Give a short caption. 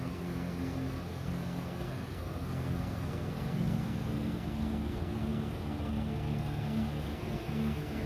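Motorboat engine running steadily under way, its pitch shifting up and down a little now and then.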